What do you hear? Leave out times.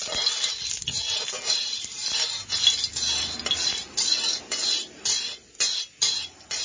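Metal utensil clinking and scraping against a kadai while cooking oil heats in it, with a steady high hiss.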